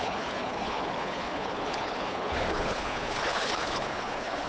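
River current rushing steadily around a wader's legs, with small splashes as a steelhead is let go from the hands into the water. A single sharp click near the end.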